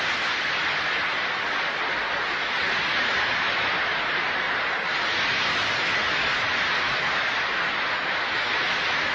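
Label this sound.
rushing noise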